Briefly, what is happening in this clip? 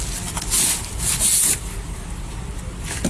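Plastic packaging bags rustling and crinkling as hands handle them inside a cardboard box.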